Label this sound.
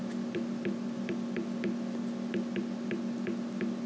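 stylus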